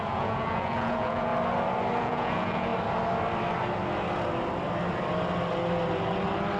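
Several four-cylinder ministock race cars running on the oval, their engines at different pitches overlapping and rising and falling.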